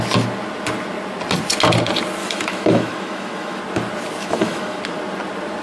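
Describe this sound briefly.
Plastic switching power adapter and its DC cable handled by hand.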